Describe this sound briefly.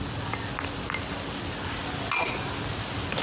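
Areolata sea snail shells clattering against a wok as they are stirred with a wooden spatula.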